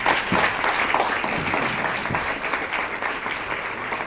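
Audience applauding: a dense run of hand claps that slowly dies down.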